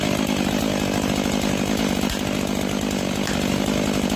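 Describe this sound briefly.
Stihl MS500i fuel-injected two-stroke chainsaw revving and cutting wood at high revs.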